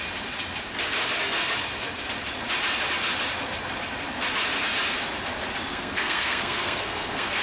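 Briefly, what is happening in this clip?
Freight cars of a mixed manifest train rolling past: a steady loud rumble and rattle of steel wheels on rail, with a regular clickety-clack as the wheel sets cross rail joints.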